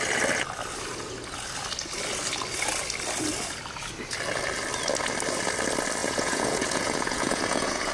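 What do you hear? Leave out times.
Steady rush and splash of running water, which changes character abruptly a few times.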